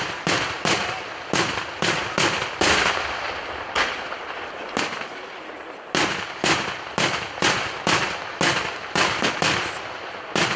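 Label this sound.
fireworks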